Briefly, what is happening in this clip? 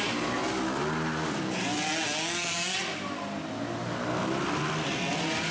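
Several dirt bike engines racing on an indoor flat track, revving up and down again and again as riders shift and brake through the turns.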